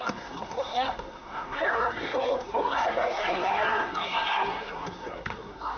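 Several men shouting during outdoor football play, their calls overlapping most thickly in the middle, with a few sharp knocks among them.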